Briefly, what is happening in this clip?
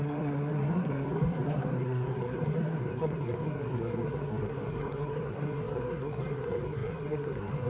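1975 Chevrolet Caprice's V8 idling steadily.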